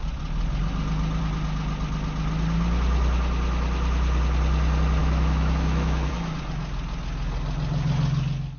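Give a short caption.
BMW 325i E30's 2.5-litre straight-six being started already warm.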